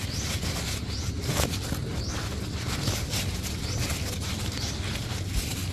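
Paper towel wrapping being crinkled and pulled off a succulent by hand: irregular soft rustles and crackles.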